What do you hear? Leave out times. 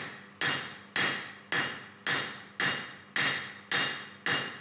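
Hand hammer striking glowing steel on an anvil while forging a knife blade.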